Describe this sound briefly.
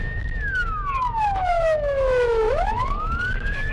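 Police siren on its wail setting.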